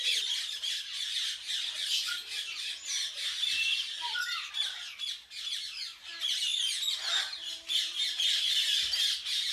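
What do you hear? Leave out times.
Common myna giving a continuous run of harsh, rapid squawks and chatter, with a few short, lower notes mixed in.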